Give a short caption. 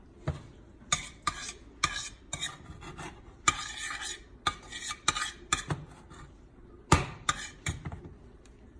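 A metal spoon stirring in a small stainless steel saucepan, with scattered light clinks.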